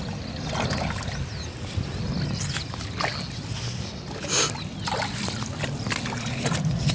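Shallow canal water sloshing and splashing as a hand gropes for fish inside a bamboo polo plunge-basket trap, with scattered small splashes and one sharper splash about four and a half seconds in, over a low steady rumble.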